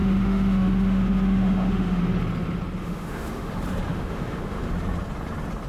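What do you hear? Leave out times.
Vehicle engine and road rumble heard from inside the cabin on a dirt road.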